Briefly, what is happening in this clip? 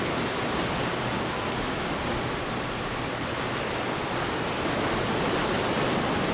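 Rough surf breaking and splashing against the inlet's rock and concrete jetty, with wind buffeting the microphone.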